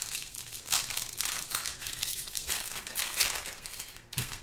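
Trading-card packaging crinkling and rustling as hands handle it, with a sharp knock near the end.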